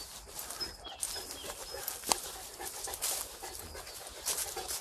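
Neapolitan mastiff panting while moving through woodland undergrowth, with leaves and brush rustling and one sharp snap about two seconds in.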